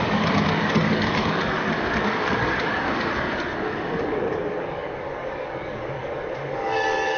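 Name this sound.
model train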